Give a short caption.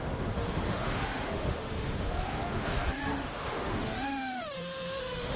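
FPV freestyle quadcopter's brushless motors and propellers whining.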